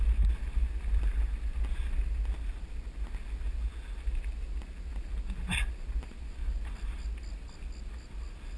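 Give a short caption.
Mountain bike descending a rough dirt singletrack, with wind buffeting the microphone and the rattle and knocks of the bike over bumps.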